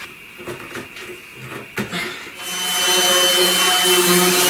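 Random orbital sander with a dust-extraction hose running steadily on a jarrah frame, starting about two and a half seconds in with a constant hum and high whine. Before it come a few faint knocks and a sharper knock about two seconds in.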